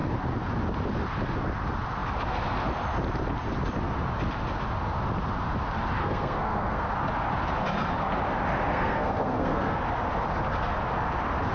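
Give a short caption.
Steady road traffic noise mixed with heavy wind rumble on the microphone of a camera riding on a moving bicycle, with no distinct events.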